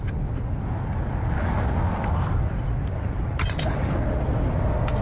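Chrome window trim being pried off a car's window frame with a hook tool: one sharp metallic click a little before halfway through as a retaining clip lets go, with a few faint ticks, over a low steady background rumble.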